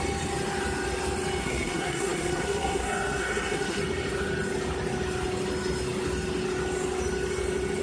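CNC router spindle running steadily as it surfaces (planes) the MDF spoilboard: one constant tone with a low rumble beneath.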